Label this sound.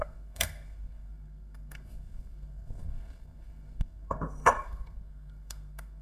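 ceramic bowl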